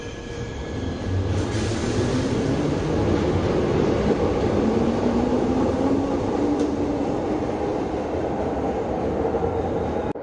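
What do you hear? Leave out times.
Glasgow Subway train rumbling into the station with its wheels squealing on the rails. After a cut, a train pulls away: a high squeal falls in pitch while the traction motors' whine rises as it accelerates, and the rumble grows loud.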